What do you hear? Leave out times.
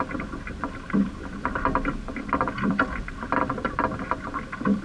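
Small boat afloat on choppy sea: water slapping and knocking irregularly against the hull over a steady hum.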